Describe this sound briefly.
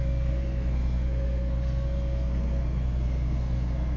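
Steady low hum with a faint thin tone above it, unchanging throughout, with no distinct event.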